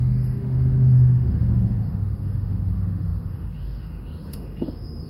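A low, steady rumble with a hum, swelling about a second in and then slowly fading, with a couple of faint clicks near the end.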